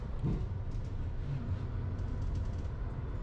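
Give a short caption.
EuroCity passenger train running along the line: a steady low rumble.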